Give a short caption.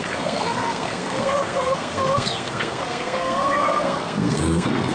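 Chickens calling with short, repeated notes around horses at a feeding trough, over a steady outdoor hiss.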